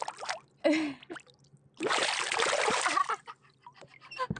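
Smallmouth bass splashing at the water's surface as it is let go by hand at the side of the boat. There is a short splash near the start and a louder splash of about a second, two seconds in, with small drips and ticks after it.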